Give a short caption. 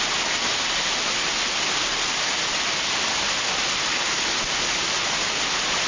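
Thin waterfall pouring off a rock ledge and splashing into a shallow pool.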